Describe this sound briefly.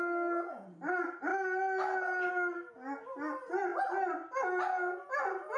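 Doberman howling.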